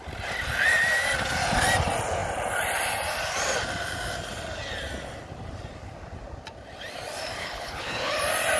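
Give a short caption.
Arrma Kraton 6S RC truck's brushless motor whining under hard driving, its pitch rising and falling several times as the truck speeds up and slows down.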